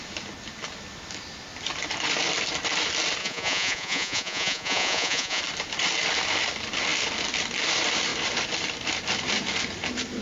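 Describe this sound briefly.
Bird feed being handled and scattered, heard as bursts of crackly rustling and pattering.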